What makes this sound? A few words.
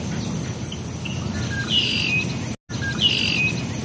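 bird and insects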